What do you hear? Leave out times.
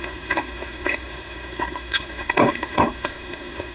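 A person chewing food close to the microphone: scattered wet mouth clicks and smacks.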